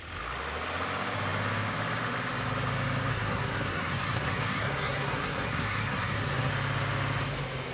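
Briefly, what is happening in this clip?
John Deere 2955 tractor's six-cylinder diesel engine running while the tractor is driven.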